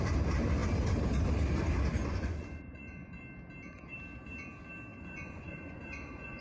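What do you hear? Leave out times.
Freight train of tank cars and covered hoppers rolling past close by, steel wheels clacking over the rail joints.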